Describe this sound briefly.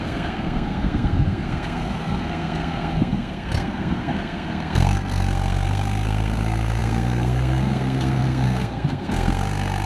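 Swaraj 843 XM tractor's diesel engine working hard under heavy load, revving up and down as it drags a loaded sand trailer through deep mud.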